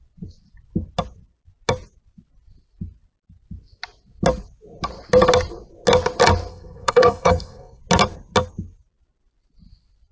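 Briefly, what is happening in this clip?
Irregular sharp knocks and clicks, some single and some bunched in quick clusters, with quiet gaps between.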